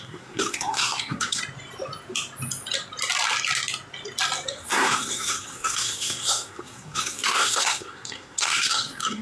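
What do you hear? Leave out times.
Plastic bubble wrap and thin plastic bags crinkling and rustling in irregular bursts as they are handled and pulled open.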